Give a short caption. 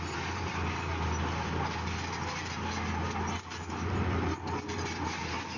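Komatsu D31P crawler bulldozer working: its diesel engine running steadily under load as it pushes broken rock and soil, with scattered clanks.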